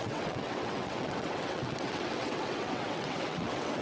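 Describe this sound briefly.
Steady rushing of wind and surf on a rocky seashore, swelling and easing, with scattered sharp little crackles from a small twig fire.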